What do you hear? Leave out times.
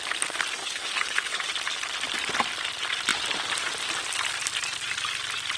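Hot oil sizzling and crackling steadily around battered chicken pieces deep-frying in a large wok, with many small pops, as the cooked pieces are lifted out.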